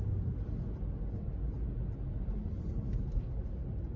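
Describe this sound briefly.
Car driving on a wet road, heard from inside the cabin: a steady low engine and road rumble with tyre noise.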